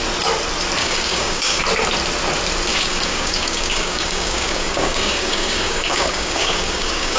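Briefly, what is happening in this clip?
Ragi-flour and spinach pakodi deep-frying in hot oil in a kadai, a steady sizzle, with a metal spoon stirring and knocking against the pan now and then.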